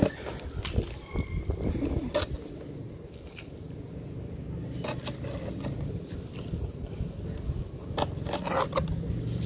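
Hands picking up gritty mud balls off a cloth and handling them toward a plastic tub: a series of short scrapes and soft knocks, over a steady low rumble.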